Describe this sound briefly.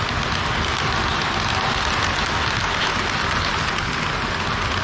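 Model train running along the layout track.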